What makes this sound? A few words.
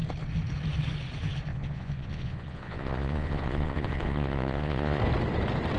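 wind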